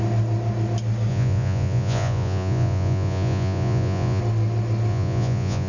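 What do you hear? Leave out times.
Power convertible top running: the electric-hydraulic pump motor hums steadily while the top's frame moves.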